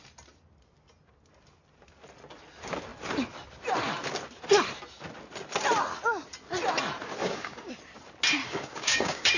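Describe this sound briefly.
Swordplay: a longsword and a slender small sword clashing steel on steel in quick exchanges.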